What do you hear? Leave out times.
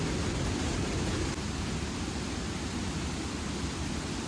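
Waterfall rushing through the rock inside a mountain.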